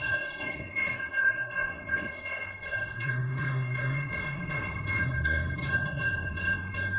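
Railroad crossing bell ringing in a steady run of about three strokes a second, while the low rumble of a diesel locomotive grows louder from about three seconds in.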